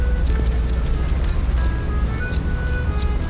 Berlin - Museumsinsel - crossing bridge
seeing as many sites as possible on my day and a half trip to Berlin... next destination Hackescher Markt...